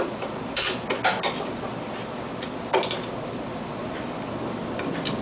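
Light, irregular clicks and taps of small metal parts being handled as a pin is fitted to the end of an envelope sealer's water tray. The sharpest click comes about half a second in, with a few more spread through the rest.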